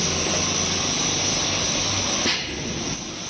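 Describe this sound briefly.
Hydraulic scrap-metal baler running steadily with a hum and hiss while its hydraulic cylinder closes the lid over a load of steel wire.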